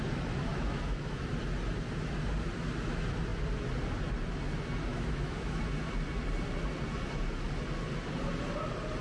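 Subway train running with a steady heavy rumble, its electric motor whine rising near the end as the train speeds up.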